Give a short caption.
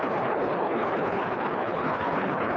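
Onboard-camera audio of an FPV Raptor RC plane in flight: a loud, steady rush of wind and propeller noise, with a faint motor whine that wavers slightly in pitch.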